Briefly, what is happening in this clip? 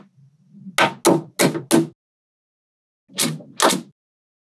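Small metal magnetic balls snapping together as a strip of them is pressed onto a magnetic-ball block: about ten sharp clicks in irregular groups, with short silences between.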